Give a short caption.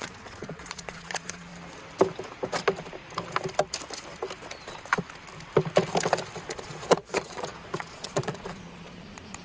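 Live rainbow trout flopping in a plastic tub.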